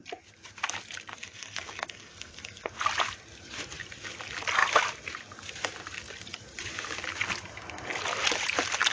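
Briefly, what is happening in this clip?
Hands sloshing through muddy water in a basin and squeezing and crumbling lumps of gritty red dirt, with irregular splashes and wet crackling.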